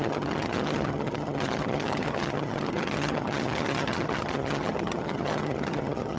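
Steady wind rushing over the microphone of a camera on a moving motorcycle, mixed with the motorcycle's running and road noise.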